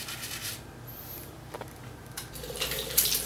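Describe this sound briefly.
Teeth being brushed with a manual toothbrush, the bristles scrubbing in quick strokes.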